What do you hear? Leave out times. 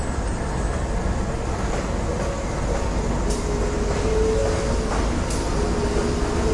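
Locomotive-hauled local commuter train pulling slowly into the station.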